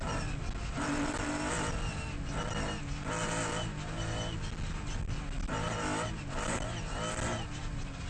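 Lancia Stratos rally car engine heard from inside the cockpit at full power, its revs climbing and dropping again and again as the car accelerates along the stage.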